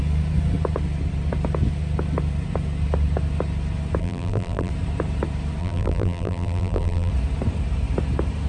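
Steady low rumble of traffic on the bridge, with a run of faint short clicks over it, about three or four a second.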